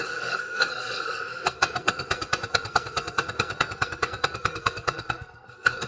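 Compressed air let through a brass steam stop valve, starting suddenly and running with a steady whistle and a rapid, even pulsing, which dips briefly near the end. The valve opens and shuts off the flow as it should.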